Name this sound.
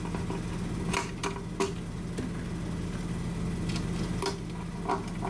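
screwdriver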